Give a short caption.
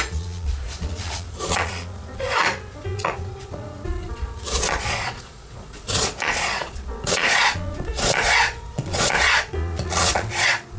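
Chef's knife slicing and chopping a raw onion on a bamboo cutting board.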